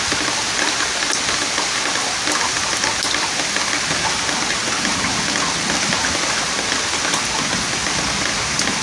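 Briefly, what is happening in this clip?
Rain falling steadily in a thunderstorm.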